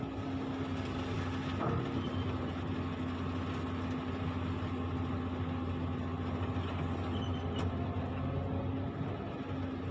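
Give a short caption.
Komatsu hydraulic excavator's diesel engine running steadily, heard from inside the operator's cab.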